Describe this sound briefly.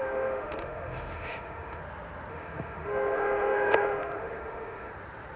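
NJ Transit train horn sounding in the distance.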